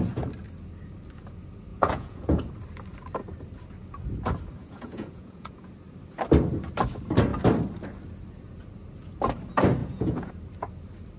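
Split firewood being handled and stacked: irregular wooden clunks and knocks as pieces hit the pile and each other, with a quick run of knocks about six and a half seconds in.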